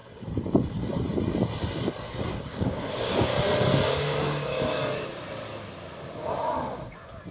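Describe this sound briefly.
Four-wheel-drive engines revving and labouring as the vehicles crawl through deep mud and standing water, the engine note rising and falling with the throttle.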